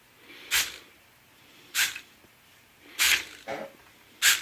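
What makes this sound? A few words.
servo motor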